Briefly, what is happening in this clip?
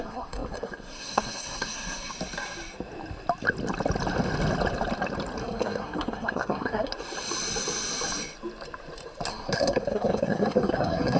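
Scuba diver breathing through a regulator underwater.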